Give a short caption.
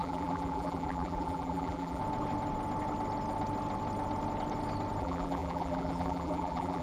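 Outboard motor running steadily at trolling speed.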